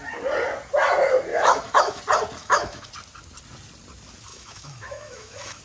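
American bully puppies yapping: a quick run of short, high barks over the first three seconds, then quieter.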